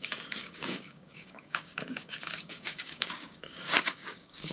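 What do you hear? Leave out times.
Small paper packets from an MRE accessory pack being torn open and crinkled by hand, in irregular short rips and rustles.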